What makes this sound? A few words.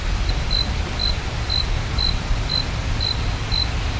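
chirp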